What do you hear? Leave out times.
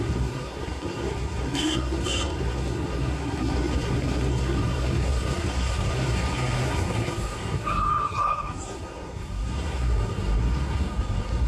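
Bus engine running steadily on a hill road, with its low rumble heard from inside the bus through an open window.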